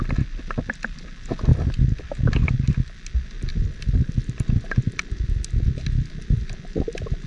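Sea water sloshing and splashing irregularly, with scattered low knocks and bumps.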